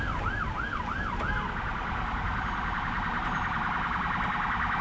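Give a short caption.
Steady hiss of rain and tyres on a wet road.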